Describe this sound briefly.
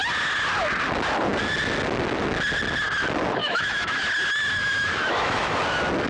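Two boys screaming on a reverse-bungee slingshot ride.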